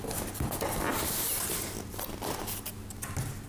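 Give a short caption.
A cardboard box being opened and handled: flaps pulled open and an inner cardboard box lifted out, with irregular knocks, scrapes and rustles.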